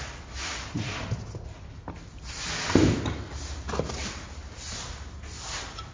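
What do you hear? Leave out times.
Concrete tiles scraping and rubbing against one another and the cardboard box as they are slid out of it, in repeated short strokes.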